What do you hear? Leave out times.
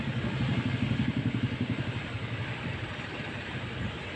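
Motorcycle riding noise heard from the rider's seat: the engine running steadily under way with road and wind rumble, and other traffic nearby.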